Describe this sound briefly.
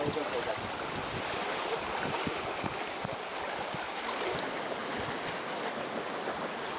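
Sea water rushing and splashing past the hull of a sailing yacht under way, a steady wash of spray and bow wave. Wind gusts rumble on the microphone.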